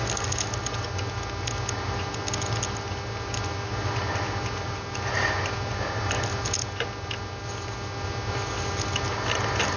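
Light clicks and ticks of a small Torx screwdriver and fingers working screws out of a plastic ABS control module housing, coming in short clusters, over a steady low hum.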